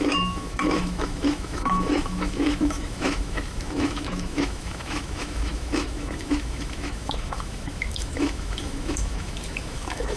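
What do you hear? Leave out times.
A person chewing and crunching buttered toast with jam close to the microphone, in irregular crisp bites.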